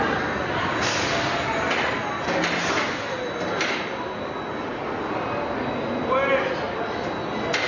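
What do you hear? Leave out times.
Steel roller coaster train running on the track overhead: a steady rumble broken by sharp metallic clacks, with a few shouts from people.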